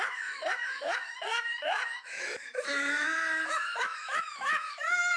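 Human laughter: a run of short laugh bursts, each rising in pitch, about two or three a second, with one longer rising-and-falling note near the end.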